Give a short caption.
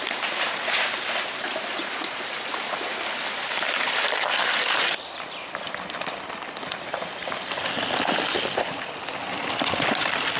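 Mountain bikes riding past on a dirt forest trail: tyres crackling over soil and twigs, swelling as each rider goes by, several passes in all.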